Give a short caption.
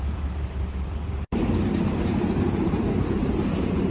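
Diesel engine of a Vögele Super 2100-2 asphalt paver running steadily, with a low hum.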